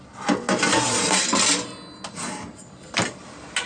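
Metal grill pan and its wire rack rattling and clattering as they are handled in the grill compartment of a Belling cooker, a run of metallic clatter from about half a second to two seconds in. A few separate knocks and clicks follow as the oven door below is opened.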